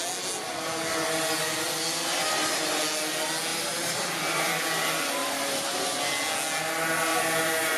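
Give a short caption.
Several small two-stroke minimoto (pocket bike) engines buzzing, revving up and down in overlapping pitches as the bikes race through the corners.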